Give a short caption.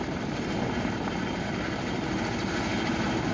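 Boeing Vertol CH-46-type tandem-rotor helicopter hovering with a load slung on a long line, its rotor and turbine noise loud and steady.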